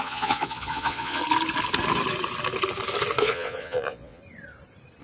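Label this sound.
liquid pouring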